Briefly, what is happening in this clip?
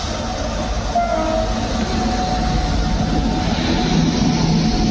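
Passenger train hauled by a WAP-7 electric locomotive passing close by at speed.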